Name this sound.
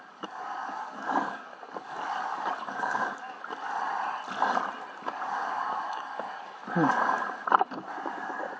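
water splashing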